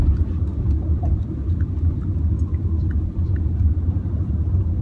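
Inside a taxi's cabin: the steady low rumble of the car driving, with a few faint clicks.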